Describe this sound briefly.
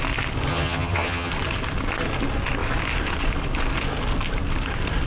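Mountain bike rolling along a gravel and dirt trail: a steady crunch and patter of tyres on loose stones.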